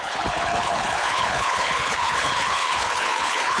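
A crowd applauding steadily, swelling slightly in the first second. A man's voice comes back in at the very end.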